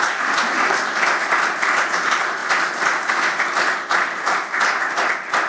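Audience applauding: dense, steady clapping from many hands in a hall.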